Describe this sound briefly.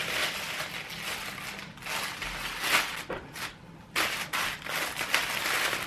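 Plastic mailer bag and plastic wrapping crinkling and rustling as a package is torn open and unwrapped, in long stretches, with a few sharp knocks and clicks of items being handled and set down on a table.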